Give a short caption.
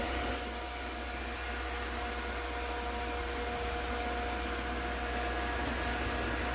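Aimix ABJZ40C diesel concrete mixer pump running steadily, a constant engine hum with a steady whine over it.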